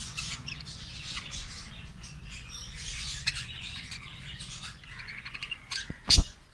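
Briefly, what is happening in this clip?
A group of budgerigars chirping and chattering, with many short overlapping chirps throughout.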